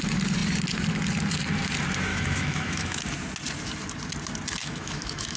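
Clear plastic parts bag crinkling and crackling as it is handled, with scattered small clicks.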